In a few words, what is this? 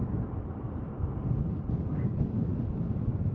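aircraft engine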